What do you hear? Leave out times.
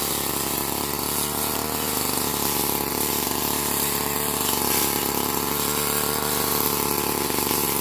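A small petrol engine running steadily, its pitch wavering a little.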